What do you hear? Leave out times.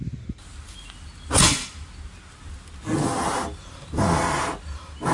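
Bamboo cannon giving two sharp pops.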